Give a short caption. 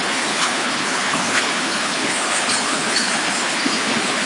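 A dove cooing.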